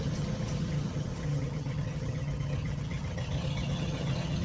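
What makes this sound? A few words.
tractor engine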